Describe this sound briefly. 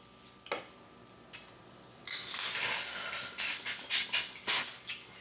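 Boiled crawfish being peeled and eaten close to the microphone.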